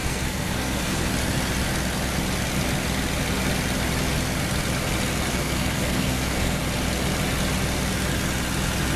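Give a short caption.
World War II fighter's V-12 piston engine running steadily in cruise flight, heard from inside the cockpit with wind and propeller noise over the canopy.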